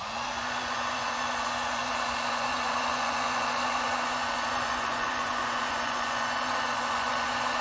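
Handheld electric heat gun switched on with a click. Its motor spins up with a short rising whine, then runs at one steady pitch under a steady rush of air, blowing on a car emblem to soften the badge adhesive.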